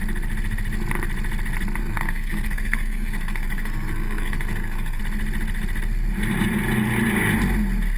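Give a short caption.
ATV engine idling steadily while the machine stands still.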